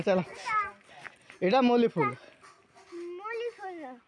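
Speech only: people talking in short phrases, a child's voice among them.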